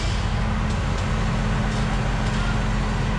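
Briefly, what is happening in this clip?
Bizon Rekord combine harvester's diesel engine running steadily, heard from inside the cab, with a few light clicks and rattles.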